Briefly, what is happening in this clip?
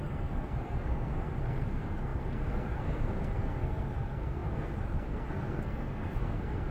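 Steady low rumble of a lorry cruising at motorway speed, engine and tyre noise heard from inside the cab.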